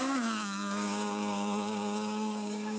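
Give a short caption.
Rally car engine, a Lada Samara-type hatchback, running hard at high revs on gravel.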